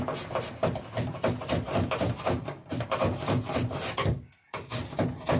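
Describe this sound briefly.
Hand woodworking on a dory plank: a few scattered knocks.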